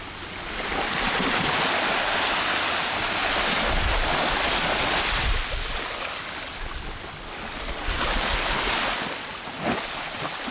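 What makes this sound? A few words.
ocean waves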